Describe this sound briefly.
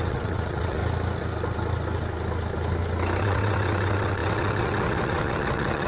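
Cummins KTTA19-C 19-litre inline-six twin-turbo diesel engine, out of its machine and being test-run after repair, idling steadily.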